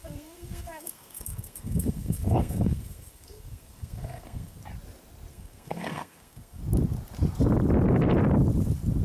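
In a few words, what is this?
donkey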